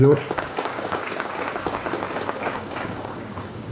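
A man's voice ends a sentence, then an audience claps, a dense patter of hand claps that slowly dies down over about three seconds.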